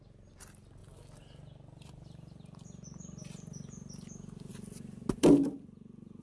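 A small engine runs with a steady low pulsing hum that grows louder toward the end. A bird gives a quick run of short falling chirps about two and a half seconds in, and a loud knock comes near the end.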